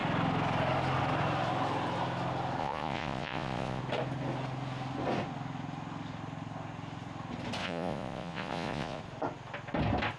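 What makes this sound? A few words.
vehicle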